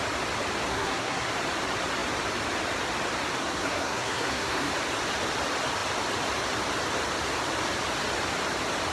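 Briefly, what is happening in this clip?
Bousra Waterfall's water falling and rushing over rocks: a steady, even roar of white water with no break.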